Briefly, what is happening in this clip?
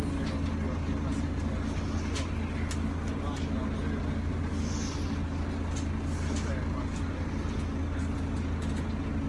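Bus engine running with a loud, steady low drone, heard from inside the passenger cabin.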